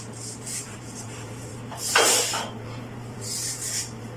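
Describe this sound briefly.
A set of barbell box front squats with about 100 kg: short, sharp breaths and a few knocks and rubs from the bar, harness and box as the lifter sits and stands. A steady low hum runs underneath.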